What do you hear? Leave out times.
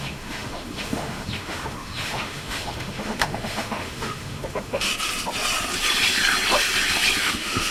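Chickens clucking in short, repeated calls.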